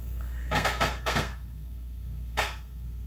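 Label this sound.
makeup compact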